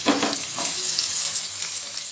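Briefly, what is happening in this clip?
Sliced onions sizzling in hot ghee in a nonstick kadai, a steady hiss, with a wooden spatula stirring and scraping through them.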